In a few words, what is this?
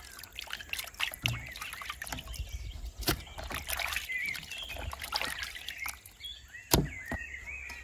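cleaver chopping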